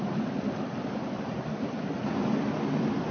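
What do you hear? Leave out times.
Rocky mountain stream rushing and splashing over boulders, a steady rush of water.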